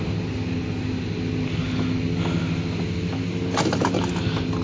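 Steady drone of an engine running at constant speed, with a short cluster of sharp clicks or taps a little before four seconds in.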